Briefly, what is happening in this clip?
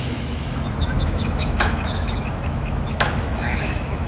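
Birds calling over a steady low rumble of outdoor background noise.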